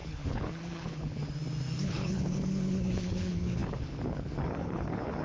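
Hexacopter's electric motors and propellers droning, their pitch stepping up a little about one and a half seconds in, then sinking into the noise past the middle. Gusty wind, up to about 25 knots, buffets the onboard microphone.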